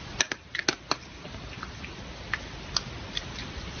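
Dry cat kibble clicking and rattling against a small ceramic bowl as fingers pick through it: a few sharp, irregular clicks, a cluster in the first second or so and scattered ones after.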